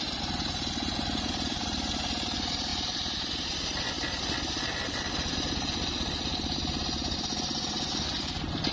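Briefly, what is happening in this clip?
Homemade circular saw bench ripping a timber plank lengthwise, the blade running steadily through the wood with a high-pitched cutting whine.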